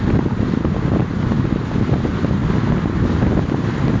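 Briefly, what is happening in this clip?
Wind buffeting a microphone held outside the window of a car moving at highway speed, a constant low rumbling rush with road noise underneath.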